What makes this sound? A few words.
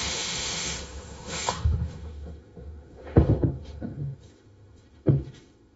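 water tap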